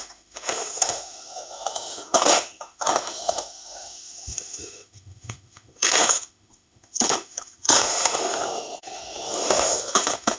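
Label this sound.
skateboard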